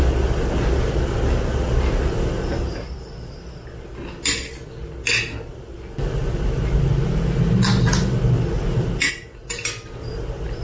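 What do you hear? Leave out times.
Close-miked eating of jjajangmyeon: metal chopsticks and a spoon clinking sharply against a ceramic bowl several times, spread through, with softer chewing and slurping of noodles between the clinks.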